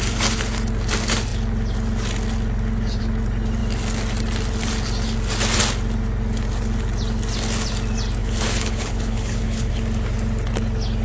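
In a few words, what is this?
dry leaves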